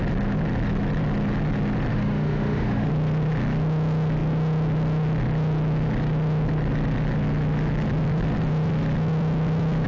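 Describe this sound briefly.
Motorcycle engine running at a steady cruising speed.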